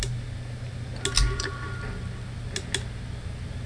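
Several faint computer mouse clicks, some in quick pairs, over a steady low hum.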